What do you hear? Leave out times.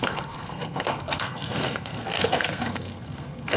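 A clear plastic clamshell box crackling and clicking as it is handled and opened, with cellophane-wrapped hard candies rattling inside and spilling out.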